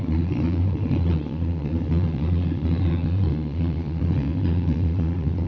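Steady low mechanical hum that pulses about twice a second, with faint rustling and light clicks over it.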